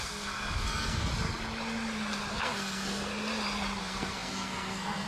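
Battery-electric RC jet boat's motor and jet pump whining at a steady pitch as it runs across the water, the pump holding water rather than sucking air. A low rumble sits under it for the first second and a half, and there is one short click near the middle.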